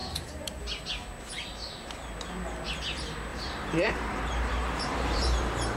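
Small birds chirping in the background: many short, high chirps scattered throughout, over a steady low hum.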